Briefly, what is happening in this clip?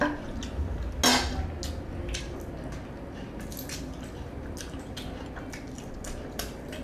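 Eating by hand from plates: the silver rings on the eater's fingers knock and clink against the plates as he scoops food, with many small clicks and a few sharp clinks.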